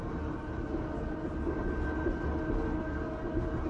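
Ueda Kotsu Moha 5253 round-window electric car running between stations. Its motors and gears give a steady whine that holds one pitch over the rumble of the wheels on the rails.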